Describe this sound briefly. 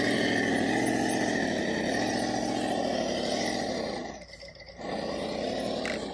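Electric motor and gear drivetrain of a 1/10-scale RC rock crawler whining as it climbs a steep dirt hill, its pitch rising and falling with the throttle and stopping briefly several times.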